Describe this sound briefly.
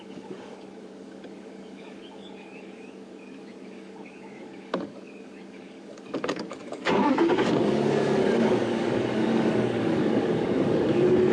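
Burchell's glossy starling calling.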